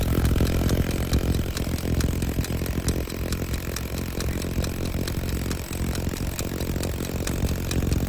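Parkside 20 V cordless impact wrench hammering continuously on its max setting, driving an M20 bolt tight: a rapid, steady rattle of impact blows over the motor's hum.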